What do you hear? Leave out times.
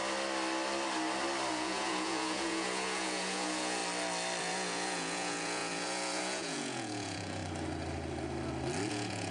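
Ford F-series pickup engine at full throttle pulling a weight-transfer sled.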